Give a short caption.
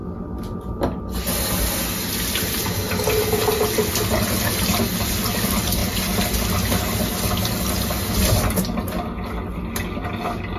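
Kitchen faucet running into a stainless steel sink as a bell pepper is rinsed by hand, the flow dropping and stopping a few times along the way.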